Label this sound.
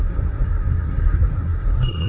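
multimeter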